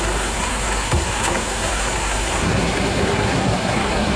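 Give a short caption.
Mercedes-Benz Actros tractor unit's diesel engine idling steadily.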